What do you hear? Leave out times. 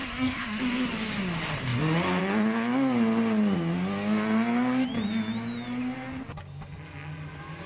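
Rally car engines revving hard and falling back through quick gear changes as the cars drive a stage, over several separate passes.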